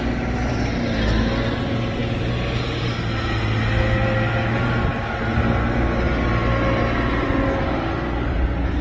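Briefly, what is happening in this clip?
Gusty wind buffeting the microphone in a snowstorm, over the steady drone of a vehicle engine running, its pitch wavering slightly.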